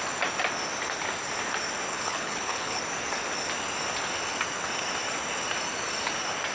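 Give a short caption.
A steady, high-pitched chorus of night insects such as crickets, with scattered sharp ticks throughout.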